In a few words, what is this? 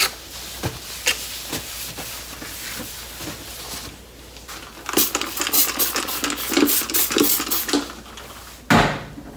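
spray bottle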